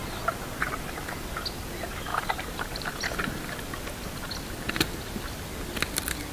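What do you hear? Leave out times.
Bear feeding, chewing and crunching its food with irregular sharp snaps and clicks.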